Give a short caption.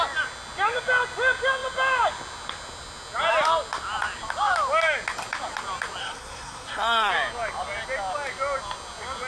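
Players and spectators shouting and calling out across an outdoor ball field.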